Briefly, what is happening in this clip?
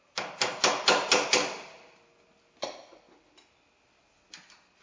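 Metal parts of a car's front suspension being handled while the upper ball joint and control-arm bolts are refitted: scattered light clicks and knocks.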